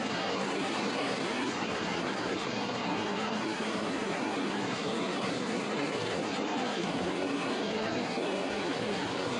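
Steady rush of water pouring into a canal lock chamber as it fills, churning and bubbling along the hull.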